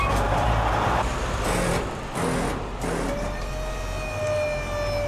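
Highway traffic passing: a rush of a vehicle going by near the start, then a steady hum that rises slightly a little after halfway and holds.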